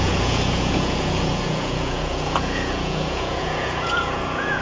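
Steady low engine hum, like a motor vehicle running nearby, with a couple of faint short high chirps in the second half.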